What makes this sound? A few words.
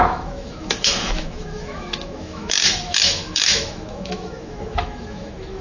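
cordless drill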